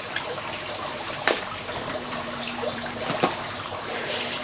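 Steady hiss of background noise with a few short, light clicks and knocks, the kind made by a small child handling a book on a tile floor. A faint steady hum comes in about two seconds in.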